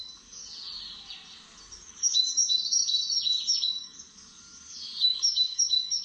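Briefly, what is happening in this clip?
Songbirds singing.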